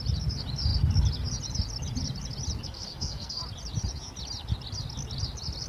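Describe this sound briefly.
A dense, continuous chorus of rapid high chirps from many small calling animals, with an uneven low rumble of wind on the microphone.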